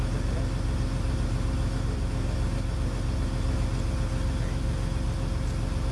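Truck engine running steadily at an unchanging speed: a low drone with a few steady tones over it.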